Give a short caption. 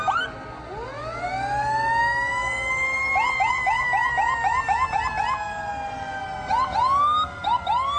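Several fire truck sirens sounding together.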